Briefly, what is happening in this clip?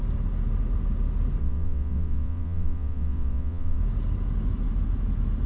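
Steady low rumble of a car driving.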